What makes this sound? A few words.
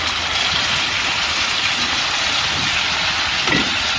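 frying food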